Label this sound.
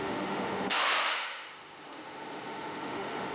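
pistol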